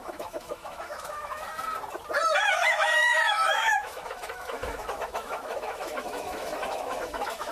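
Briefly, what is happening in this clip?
Flock of Golden Phoenix bantam chickens clucking and chattering.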